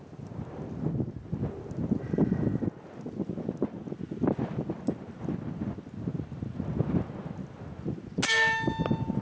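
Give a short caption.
Gusty wind buffeting the microphone.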